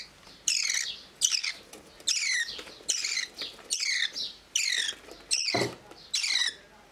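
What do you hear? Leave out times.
Budgerigar chick begging.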